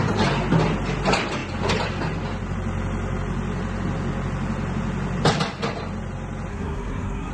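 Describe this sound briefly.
Terex TLB890PS backhoe loader's diesel engine running and being throttled up and down while the loader arm is worked and the machine moves off, its note stepping up and down a few times.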